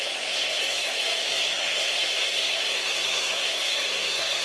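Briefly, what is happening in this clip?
Electric hand mixer beating a large pot of raw eggs.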